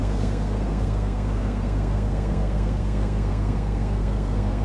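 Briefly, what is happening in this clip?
A steady low droning hum, held at an even level throughout.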